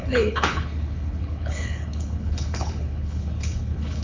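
Steady low hum of room noise, with a short snatch of a voice at the start and a few faint clicks.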